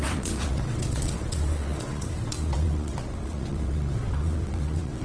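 Light, irregular clicks and ticks, several a second, over a steady low hum.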